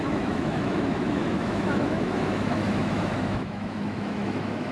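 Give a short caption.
Steady, loud outdoor engine and traffic noise.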